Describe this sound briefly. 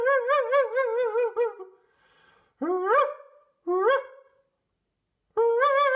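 A dog howling.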